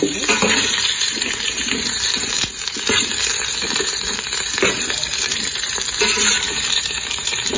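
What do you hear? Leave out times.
Sliced radish, tomato and onion sizzling as they fry in hot oil in a stainless steel pot.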